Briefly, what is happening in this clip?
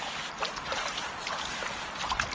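Water splashing and dripping in short, irregular bursts as a hooked roach is drawn over a landing net and the net is lifted out of the river.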